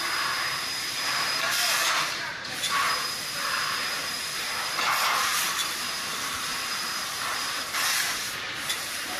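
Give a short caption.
Laser tube-cutting machine cutting a rectangular steel tube.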